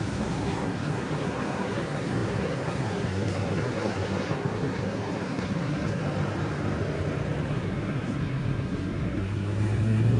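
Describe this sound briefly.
Street traffic: a steady hum of motor vehicles.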